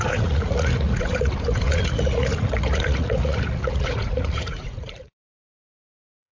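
Water splashing and lapping against a small boat's hull as it moves across a lake, over a steady low rumble. It fades out to silence about five seconds in.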